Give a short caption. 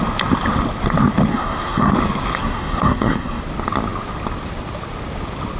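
Shallow river running steadily.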